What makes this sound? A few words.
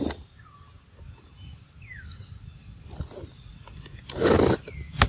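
bird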